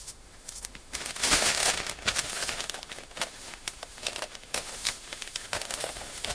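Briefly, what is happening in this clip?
Plastic Easter egg halves being handled and pressed together, with irregular clicks and snaps, and the crinkling of a plastic bag in short bursts at intervals.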